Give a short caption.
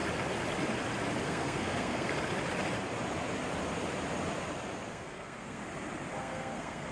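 Mountain stream rushing over granite boulders and small cascades, a steady watery rush.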